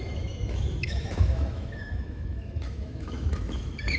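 Badminton doubles rally: rackets striking the shuttlecock, with court shoes squeaking and feet thudding on the court mat. The loudest thuds and squeaks come near the end as a player lunges.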